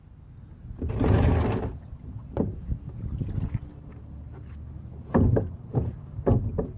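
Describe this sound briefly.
A wheeled plastic trash bin being moved on concrete.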